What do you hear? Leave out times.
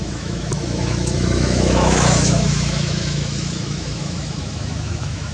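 A motor vehicle passing by.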